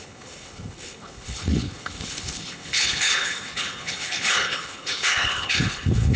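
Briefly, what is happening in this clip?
Rubber curry comb scrubbing a miniature horse's coat in short, irregular strokes.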